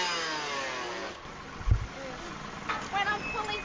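A dirt bike engine revving, then winding down in pitch over the first second and a half as the throttle comes off. A short low thump follows about two seconds in.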